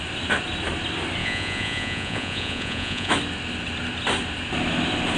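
A wooden shop door being pushed open by hand, with a few sharp clicks and knocks and a brief faint squeak, over a steady low background hum.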